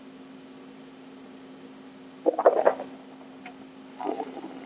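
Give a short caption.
A taster sipping red wine and working it around the mouth: short, scattered slurping and swishing sounds, over a steady faint electrical hum.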